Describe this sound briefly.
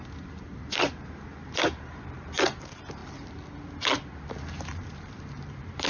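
Sharp pops and clicks of air pockets bursting as hands press, squeeze and stretch thick pink slime. About a dozen loud pops at irregular intervals, with softer crackles between them.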